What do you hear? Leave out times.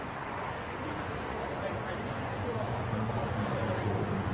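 Bystanders talking.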